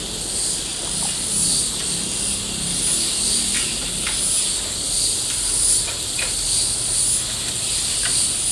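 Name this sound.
insects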